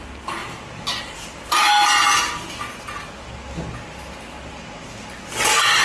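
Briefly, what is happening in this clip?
Stainless steel bowls and plates knocking and clattering against each other and a plastic basket as a toddler handles them: a few light knocks.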